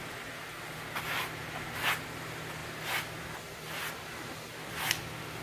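Footsteps scuffing across a carpeted floor, about one step a second, the last one the loudest, over a steady low hum.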